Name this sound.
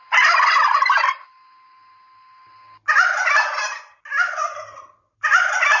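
turkey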